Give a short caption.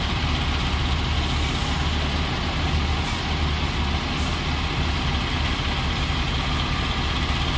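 LiuGong 848H wheel loader's diesel engine running steadily under load as it raises its bucket of coal to tip into a truck, with a heavy truck engine idling alongside.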